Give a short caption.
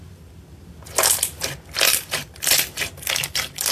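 Clear slime squeezed and pressed by hand, giving sharp sticky pops and clicks.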